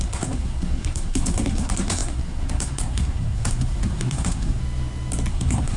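Typing on a computer keyboard: quick irregular runs of key clicks that stop shortly before the end, over a steady low hum.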